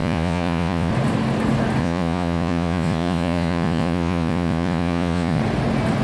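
Steady low mechanical hum, as of a large fan or ventilation running, over a faint even background noise.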